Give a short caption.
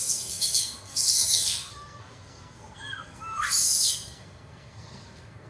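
Animal calls.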